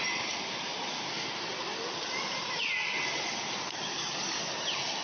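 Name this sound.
animal call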